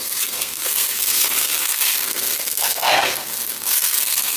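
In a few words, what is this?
bubble wrap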